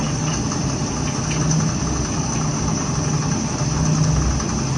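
Electrolux front-loading washing machine running mid-wash: a low motor-and-drum hum that swells and eases now and then, with a faint steady high whine above it.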